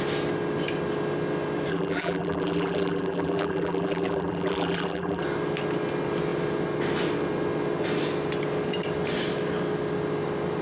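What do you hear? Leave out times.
A handful of sharp metallic clicks and taps, scattered irregularly, from screws and a hand tool against a new oil pump as it is fitted into an engine crankcase. A steady background hum runs underneath.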